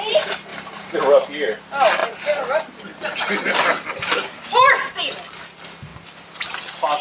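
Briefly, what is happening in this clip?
People talking, with voices running through the whole stretch but too indistinct to make out words.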